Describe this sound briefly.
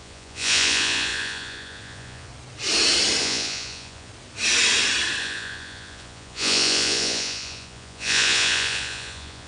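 Bhastrika (bellows breath).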